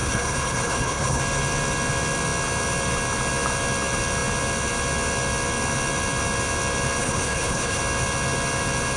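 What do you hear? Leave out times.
Steady hum of running ultrasonic lab equipment, an ultrasonic bath with a small water-circulation pump, carrying several steady tones.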